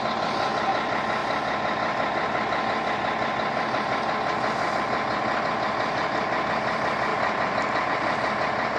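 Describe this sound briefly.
Heavy diesel truck engines idling steadily.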